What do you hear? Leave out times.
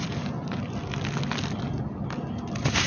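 Crumbled gym chalk squeezed and rubbed between the fingers: gritty crunching and rustling of chalk lumps and powder in irregular bursts.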